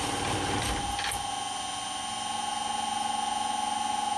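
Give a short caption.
Wood lathe switched on with a click, its motor whine coming up to speed and running steadily.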